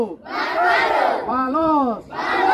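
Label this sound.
children shouting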